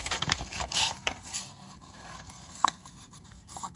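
Paperback book page being turned by hand: paper rustling and flapping for about a second and a half, then quieter, with a faint click later on.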